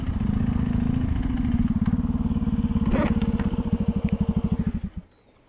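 KTM 390 Adventure's single-cylinder engine idling with an even pulse; a little before the end its beat slows and it cuts out as the engine is switched off.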